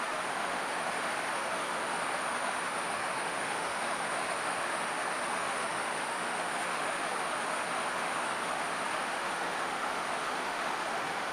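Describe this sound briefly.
Steady rush of flowing stream water, even throughout.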